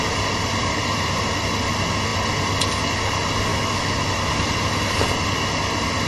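Steady hiss with a low hum from the open microphone and room between songs, with a faint click about two and a half seconds in and another about four and a half seconds in.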